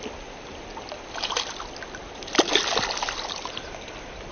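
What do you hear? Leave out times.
A hooked trout splashing and thrashing at the water's surface in irregular bursts as it is played on a light spinning rod, over the steady wash of river water.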